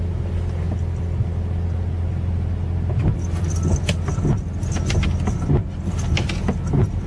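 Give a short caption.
Inside a car's cabin.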